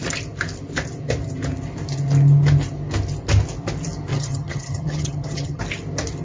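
Hands spreading oily poppy-seed paste over a sheet of yeast dough on a countertop: irregular soft slaps, squishes and clicks of palms and fingers working the sticky dough. A brief low hum sounds near the middle.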